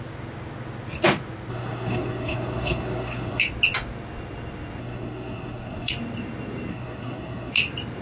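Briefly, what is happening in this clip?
Large steel tailor's shears cutting through pinstripe suit-trouser fabric.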